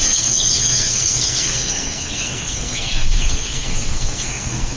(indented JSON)
{
  "title": "Pearson Mill State Recreation Area, S 300 W, Wabash, IN, USA - Under the willow trees, Pearson Mill State Recreation Area",
  "date": "2020-07-23 19:18:00",
  "description": "Under the willow trees, Pearson Mill State Recreation Area. Recorded using a Zoom H1n recorder. Part of an Indiana Arts in the Parks Soundscape workshop sponsored by the Indiana Arts Commission and the Indiana Department of Natural Resources.",
  "latitude": "40.67",
  "longitude": "-85.84",
  "altitude": "240",
  "timezone": "America/Indiana/Indianapolis"
}